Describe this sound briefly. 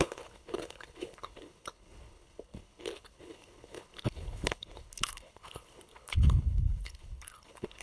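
Close-up eating: sharp bites and crunching of hard, brittle pieces, with chewing between bites.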